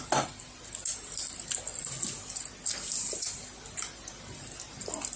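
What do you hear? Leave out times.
Wooden chopsticks clicking and tapping on a plate as a child picks up food and eats, with soft chewing sounds between the taps. The clicks come irregularly.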